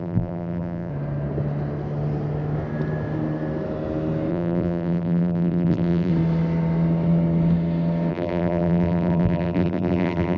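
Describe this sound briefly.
Outboard motor of an inflatable boat running under way.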